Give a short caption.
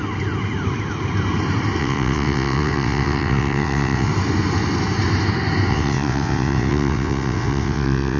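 Malkit 997 combine harvester running under load while cutting and threshing a rice crop: a steady mechanical drone with a higher whine that wavers slightly in pitch.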